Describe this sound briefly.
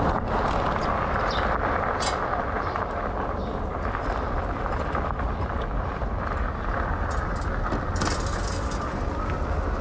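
Lectric XP e-bike being ridden: steady rushing wind on the action camera's microphone with tyre and road rumble, and a few small clicks and rattles from the bike.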